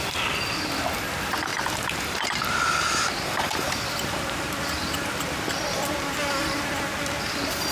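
Insects buzzing and chirping in the background, with a few sharp clicks and knocks from handling: pork ribs being laid on a wooden chopping block about one and a half seconds in, and a small ceramic cup being picked up about three and a half seconds in.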